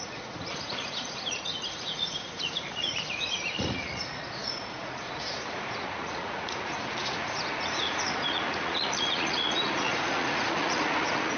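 Outdoor street ambience: small birds chirping and twittering over a steady background of traffic noise. There is a single low thump about three and a half seconds in, and the traffic noise grows louder toward the end.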